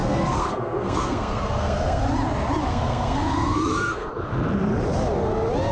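FPV quadcopter's brushless motors whining, the pitch sliding up and down with the throttle, heard through the onboard GoPro with wind buffeting its microphone. The whine dips briefly a little before four and a half seconds in, then picks back up.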